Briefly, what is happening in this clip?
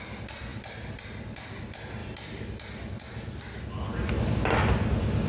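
Hammer striking a steel tool set in the bore at the back of a Jaguar E-Type XK engine's crankshaft, driving out the stuck bronze pilot bushing.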